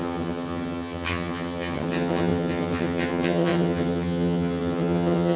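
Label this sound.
soil mixing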